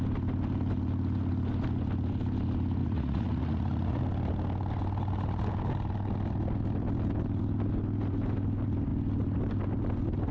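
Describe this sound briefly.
Harley-Davidson motorcycle's V-twin engine running steadily at cruising speed, with no change in pitch.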